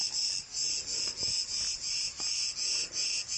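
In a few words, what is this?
cicada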